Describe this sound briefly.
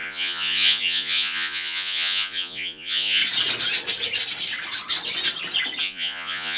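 Budgerigars chattering and warbling without pause, a dense high twittering.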